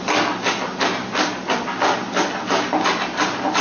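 Chef's knife chopping onion on a cutting board: a steady run of light chops, about three a second.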